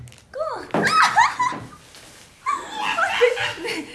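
A young woman's high-pitched squeals and laughter in two loud bursts, the first about a second in and the second near the end.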